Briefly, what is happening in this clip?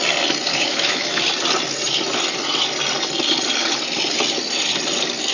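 OO gauge model train running on the layout's track: a continuous fine rattle and clicking of small metal wheels over the rails, with the motor's whirr. It grows slowly louder as the train comes nearer.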